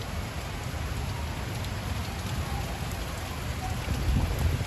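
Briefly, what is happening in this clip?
Heavy monsoon rain pouring steadily onto a flat concrete rooftop and surrounding roofs.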